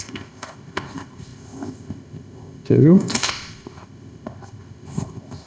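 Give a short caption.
A sheet of notebook paper rustling and a few light, sharp clicks as the loose page is handled and fitted back into a magnetic-page notebook.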